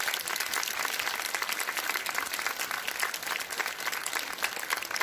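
Audience applauding, many hands clapping.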